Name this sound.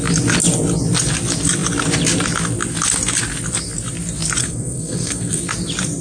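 birds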